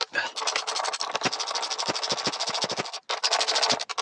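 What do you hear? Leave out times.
Socket ratchet clicking as it winds bolts out, in long runs of rapid clicks broken by a few short pauses.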